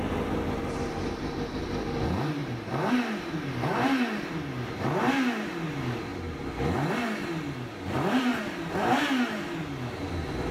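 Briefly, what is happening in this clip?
Kawasaki ZX-6R 636 inline-four engine idling steadily.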